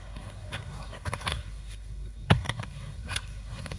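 Clothes rustling and small handling clicks, with one sharp knock about two and a half seconds in, over a low steady hum.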